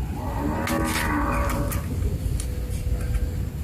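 A cow gives one faint, drawn-out moo about a second in. A few faint clicks come from a utility-knife blade splitting a small bougainvillea scion down the middle.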